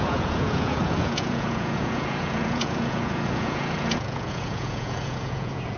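Steady motor rumble under a loud, even hiss, with three short, sharp clicks about a second and a half apart. The rumble drops a little after about four seconds.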